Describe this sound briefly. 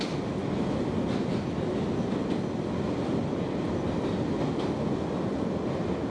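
Inside a JR East Joban Line passenger train running at speed: a steady rumble of wheels on the rails, with a few short clicks.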